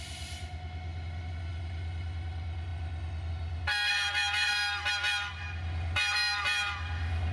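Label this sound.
train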